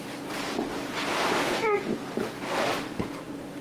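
Foil booster-pack wrapper crackling as it is torn open and handled, in two rustling stretches with a few sharp clicks, and a brief pitched squeak about halfway through.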